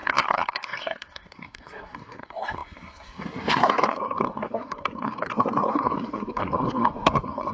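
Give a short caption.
Heard underwater in a swimming pool: bubbles gurgling as swimmers blow air out, with water sloshing and many sharp clicks and splashes.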